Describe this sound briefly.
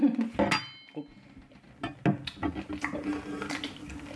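A metal knife clinking and scraping against a plate while a crispy fried pig's head is cut apart.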